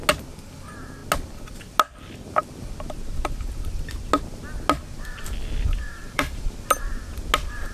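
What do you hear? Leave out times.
Broad-bladed knife chopping roots on a wooden board.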